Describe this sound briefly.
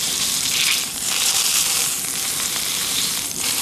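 Raw pork chop frying in hot oil in a frying pan.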